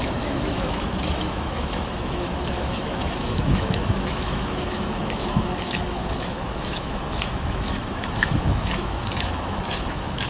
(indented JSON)
{
  "title": "tauwetter at friedrichstraße station",
  "description": "after eight weeks of frost, snow in berlin is finally melting. large amounts of frozen matter have clustered to the rim of the roof of Friedrichstraße station and may fall down at any time. the local firebrigade has set out to climb public buildings and shovel it down to the ground. here we have the deep humming sound of the floes crashing onto the street...",
  "latitude": "52.52",
  "longitude": "13.39",
  "altitude": "35",
  "timezone": "Europe/Berlin"
}